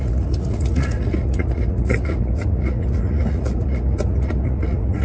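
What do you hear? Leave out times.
Close-up chewing of a crunchy Dutch Crunch bread sandwich: many small, irregular crunches and clicks. Under it runs a steady low hum from the car's engine idling.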